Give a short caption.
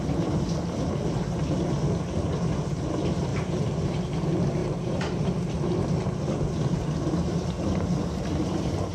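Dishwasher running: water spraying and splashing inside the tub over a steady pump hum.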